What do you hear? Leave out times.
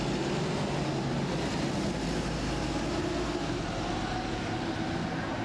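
Diesel engine of a bus pulling up and running close by: a steady, loud engine noise.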